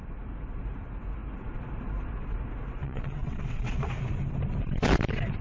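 Car driving at speed: steady engine and road noise that grows louder, with a brief rushing hiss about three and a half seconds in as a tractor passes close by. About five seconds in come loud thuds and rattling as the car leaves the road and jolts over rough ground.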